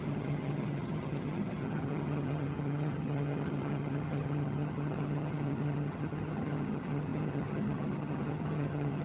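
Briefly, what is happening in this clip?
Steady cabin noise inside a Boeing 747-400 in flight: a continuous rush of airflow and jet engine noise with a low hum.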